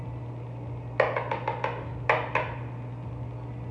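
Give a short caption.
Serving utensils knocking against a wooden salad bowl while the salad is tossed and tasted.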